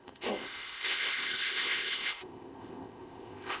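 Handheld rotary mini-drill spinning up to a high whine and grinding burrs off a steel axe head, then cutting off suddenly about two and a half seconds in.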